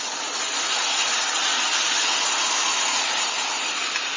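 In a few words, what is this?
frying food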